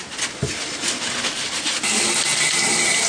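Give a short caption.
Bathroom sink tap running.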